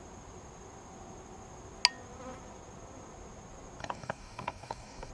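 Honeybees around open hives, with one sharp click about halfway through and a quick run of light clicks and knocks near the end from hive equipment being handled.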